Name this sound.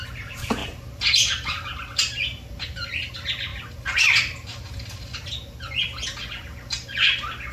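cockatiel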